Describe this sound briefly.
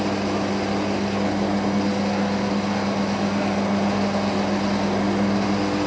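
Potter's wheel motor running with a steady hum while wet clay is shaped on the turning wheel.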